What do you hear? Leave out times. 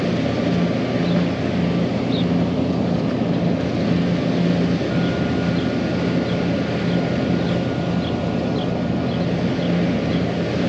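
A machine's engine running steadily under a broad rushing noise.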